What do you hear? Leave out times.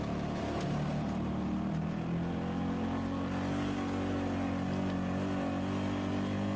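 Side-by-side UTV engine running steadily at trail speed.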